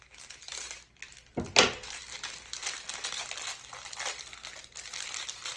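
Plastic packaging crinkling and rustling as hands open a small clear plastic bag pulled from a poly mailer, with one much louder crackle about two seconds in.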